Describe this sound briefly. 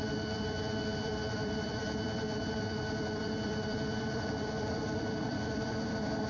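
DJI Phantom quadcopter's motors and propellers whining, heard close up from the camera carried on the drone.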